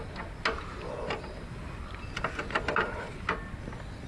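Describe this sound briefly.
Small metallic clicks and light rattling as the CB Unicorn's rear brake rod, its coil spring and the adjuster nut are handled and threaded together by hand at the brake arm.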